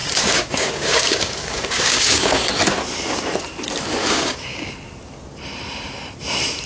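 Paper rustling and crinkling as a photograph is drawn out of a paper envelope and handled: irregular rustles for about four and a half seconds, then quieter, with one short rustle near the end.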